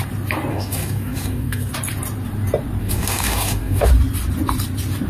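A hand kneading rice flour and hot water into dough in a steel plate, with faint soft crunching and squishing of the flour and a few light clicks against the plate. A steady low hum runs underneath.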